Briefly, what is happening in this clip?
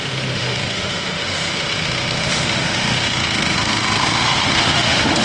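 Safari jeep engine idling steadily, growing gradually louder.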